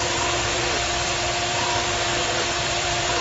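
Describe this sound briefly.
Handheld electric power scraper running with a steady buzzing hum as it scrapes a steel lathe gib, cutting a crosshatch pattern of scrape marks.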